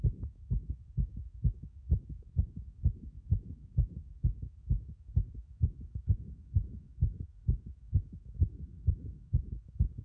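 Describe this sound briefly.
Fast human heartbeat recorded over the cardiac apex of the chest: a rapid, regular run of low, dull thuds, beat after beat.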